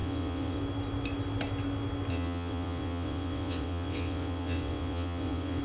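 Scattered light clicks of a fork and knife against a dinner plate while eating, about seven in a few seconds, over a steady low hum.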